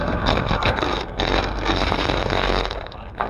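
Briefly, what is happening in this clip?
Road noise from a moving bicycle among traffic: a steady rush of wind and passing vehicles with scattered small knocks.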